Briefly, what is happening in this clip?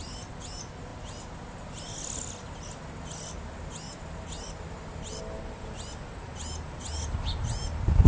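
Small birds, sparrows and a large fledgling, chirping.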